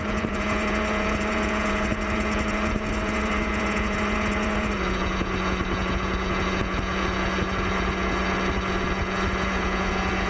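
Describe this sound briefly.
Sport motorcycle engine running steadily at road speed over a rush of wind and road noise. Its pitch creeps up slowly.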